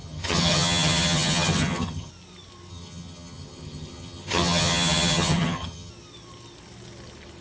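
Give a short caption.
1976 Mercury inline-six outboard running unevenly on the trailer.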